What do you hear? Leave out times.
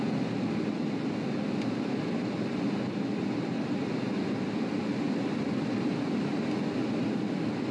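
Steady on-board noise of an Embraer ERJ-145 on final approach: airflow and its two rear-mounted Rolls-Royce AE3007 turbofans, heard as a loud, deep rushing noise that does not change.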